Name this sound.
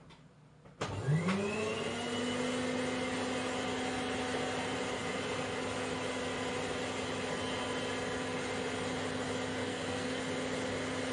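vacuum cleaner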